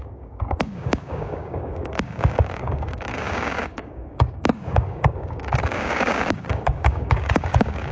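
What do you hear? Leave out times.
Fireworks display.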